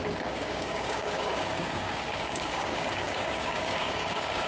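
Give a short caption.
Saucy fried cauliflower sizzling in a hot non-stick wok while a steel spoon scrapes through it and clicks against the pan, scooping it out onto a plate.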